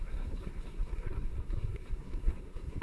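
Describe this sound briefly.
Steady low rush of wind on the microphone over choppy sea water lapping at a small boat's hull.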